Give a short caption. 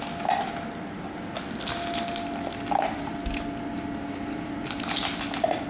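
Weimaraner puppy eating dry kibble from a stainless steel bowl.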